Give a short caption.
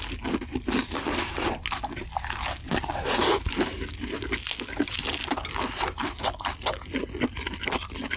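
Close-up eating sounds of crunchy crumb-coated fried bread being bitten and chewed: many sharp, irregular crunches in quick succession.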